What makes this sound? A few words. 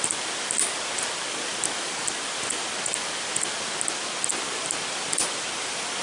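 clicks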